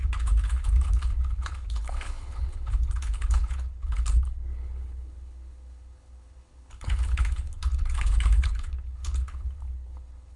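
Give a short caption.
Fast typing on a computer keyboard in two long runs.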